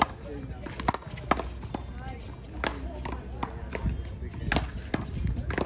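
One-wall paddleball rally: sharp, irregularly spaced cracks of paddles hitting the ball and the ball smacking off the concrete wall, about nine in all.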